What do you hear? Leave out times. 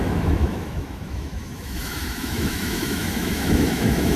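Ocean surf breaking and washing up on a sandy beach, with a heavy low rumble of wind buffeting the microphone.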